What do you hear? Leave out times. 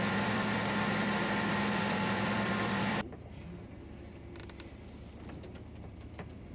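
1998 GMC Safari van's 4.3-litre V6 running at a steady, unchanging speed, loud and even.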